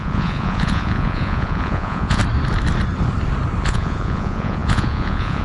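Wind rushing over a handlebar-mounted GoPro's microphone, with tyre and road noise from a racing road bike at about 30 mph. A few sharp ticks from the bike are scattered through it.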